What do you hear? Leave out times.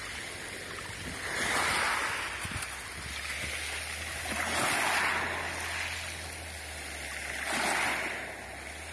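Small waves lapping onto a pebble beach.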